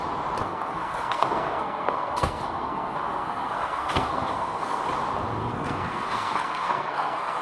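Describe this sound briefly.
Ice hockey play heard from among the players on the ice: a steady hiss of skates and rink noise with frequent sharp clacks of sticks and puck, a few of them louder knocks.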